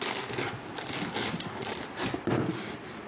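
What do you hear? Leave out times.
Brown packing paper and cardboard box flaps crinkling and rustling in bursts as a shipping box is opened.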